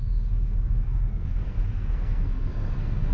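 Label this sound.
car engine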